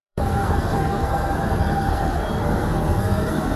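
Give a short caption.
Steady low rumble of open-air airfield noise with a faint steady whine from distant taxiing aircraft engines.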